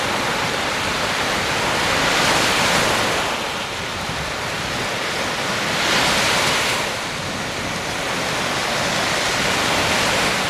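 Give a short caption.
Small Baltic Sea waves breaking on a sandy beach.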